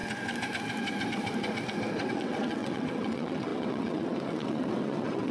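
Live-steam riding-scale locomotive Waimanalo Sugar Co. #3 and its loaded riding cars rolling past on the track: fast, even clicking over a rumble that grows as the cars go by. A loud steam hiss starts right at the end.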